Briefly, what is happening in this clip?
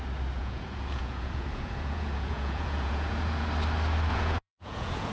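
Motor vehicle running, a steady low drone with road noise that grows louder.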